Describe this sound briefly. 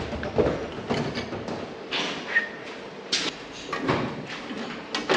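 Hand tools clinking and knocking on metal car parts.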